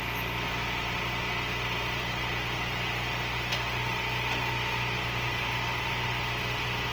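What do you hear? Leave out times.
An engine idling steadily, a constant low hum that holds the same speed throughout.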